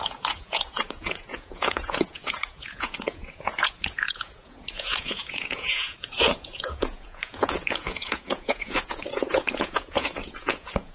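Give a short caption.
A person chewing strawberry mochi (a soft rice cake wrapped around a whole strawberry) close to the microphone. Irregular wet clicks and smacks of the mouth run throughout.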